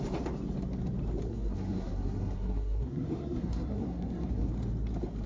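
Inside the cabin of a 4x4 driving on a rough dirt track: a steady low engine and road rumble, with scattered knocks and rattles from the bumps.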